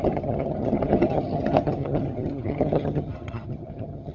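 Alpine coaster sled running fast along its metal rail: a dense rattle and rumble of wheels on the track, with many quick clicks, growing quieter near the end.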